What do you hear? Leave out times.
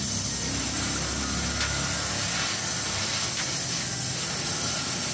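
Welding torch working on a car's exhaust pipe: a steady hiss with a few faint ticks, over a low hum.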